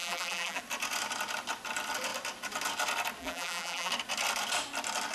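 Behringer BCF2000 motorized fader moving up and down on its own as it follows recorded volume automation played back from Reaper: an uneven, continuous motor whir and sliding scrape with many rapid clicks.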